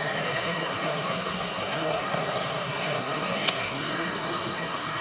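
Steady, even roar of a homemade waste-oil forge burner running, with a single light click about three and a half seconds in.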